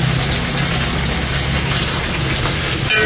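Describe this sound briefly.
Pork shoulder sizzling steadily in a hot pot, with a few sharp metal clinks.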